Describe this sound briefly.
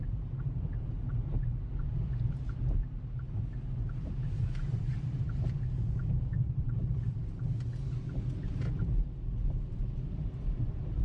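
Road noise inside a moving car's cabin on wet roads in rain: a steady low rumble with hissing from the tyres and windscreen that swells a few times, and the wipers sweeping across the glass.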